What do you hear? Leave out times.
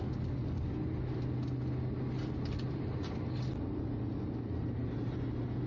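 Steady drone of a car cruising at highway speed, heard from inside the cabin: engine and tyre road noise with a constant low hum.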